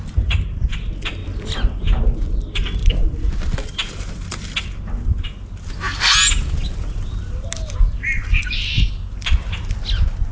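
Common grackles calling at a bird feeder: scattered harsh, grating calls, the loudest about two-thirds of the way through, over a run of short sharp clicks and taps.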